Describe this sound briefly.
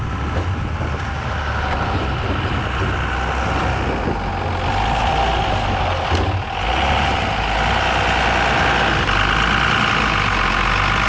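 Pickup truck engine running steadily as the truck is loaded onto a flat-deck trailer.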